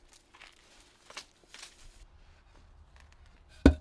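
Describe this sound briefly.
Dry firewood logs scraping and clattering as they are pulled one by one from a woodpile.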